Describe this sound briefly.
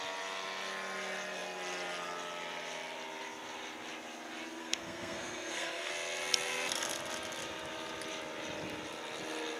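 RC model airplane's motor and propeller droning in flight, the pitch drifting slowly up and down as it passes and throttles.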